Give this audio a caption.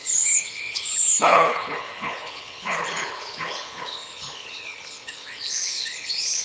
Soundscapes > Nature
Forest atmosphere 012(localization Poland)
ambience, ambient, atmosphere, birdsong, calm, environmental, European-forest, field-recording, forest, natural, nature, outdoor, Poland, rural, soundscape, wild